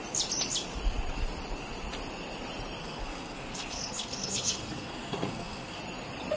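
Birds chirping in short high calls, a few at a time, over a steady outdoor background hiss with a faint insect drone. A brief low rumble comes a little over half a second in.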